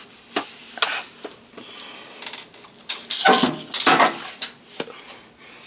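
Clicks and clattering knocks of small metal screws and a screwdriver being handled on a tile floor while the washer's bottom panel is fitted back on, the two loudest knocks about three and a half and four seconds in.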